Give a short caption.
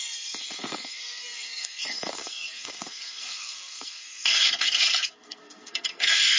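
Angle grinder with a thin cut-off disc cutting into stainless steel sheet to open a rectangular window hole. There are a few short bursts.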